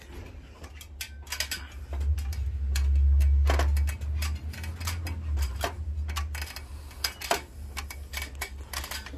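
Hands and shoes on an aluminium ladder during a climb: irregular metallic taps and clanks on the rungs. A low rumble swells in the middle and is the loudest thing heard.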